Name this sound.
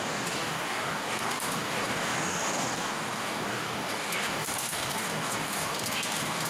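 climbing gear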